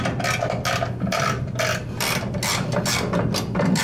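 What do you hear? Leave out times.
Socket ratchet clicking in short rasping runs as a 10 mm socket unthreads the blower housing screws on a small engine.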